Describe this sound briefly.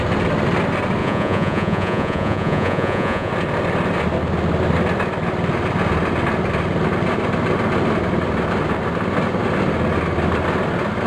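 Small petrol engine running steadily, driving a herbal grinding mill.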